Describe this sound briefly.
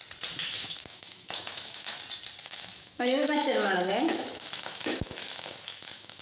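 Food sizzling as it fries in hot oil in a pan, with a cooking utensil stirring it and knocking against the pan in scattered sharp clicks.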